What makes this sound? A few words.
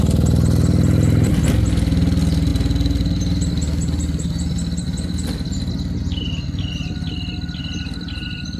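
rooster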